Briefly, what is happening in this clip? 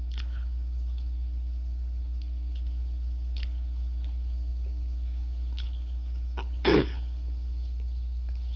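Steady low electrical mains hum with a few short mouth and breath noises over it.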